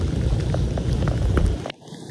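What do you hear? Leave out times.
Rain falling steadily.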